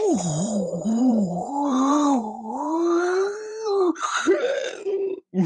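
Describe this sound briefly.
A man's wordless vocal improvisation.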